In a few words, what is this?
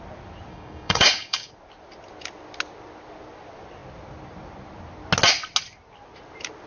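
air rifle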